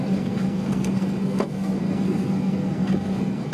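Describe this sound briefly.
Steady cabin hum inside a parked Airbus A320.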